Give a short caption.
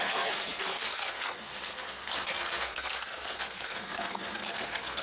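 Newspaper bedding rustling and crinkling as an American Staffordshire terrier and her puppies move about and she licks them, with soft cooing calls mixed in.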